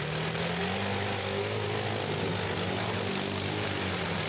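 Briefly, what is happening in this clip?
ATV engine revving up and down repeatedly as the quad churns through deep mud, its pitch rising and falling several times.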